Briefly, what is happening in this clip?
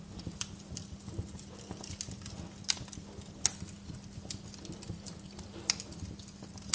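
Wood fire crackling in an open fireplace: irregular sharp snaps and pops over a low rumble and a faint steady hum.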